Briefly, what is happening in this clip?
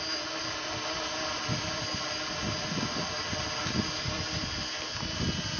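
Quadcopter's four electric motors and propellers whining as it hovers, the pitch drifting up and down as the flight controller works the throttle.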